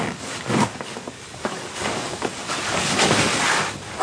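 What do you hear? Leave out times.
Handling a polyester trekking rucksack: fabric rustling, a zip being worked and nylon straps sliding, in irregular bursts.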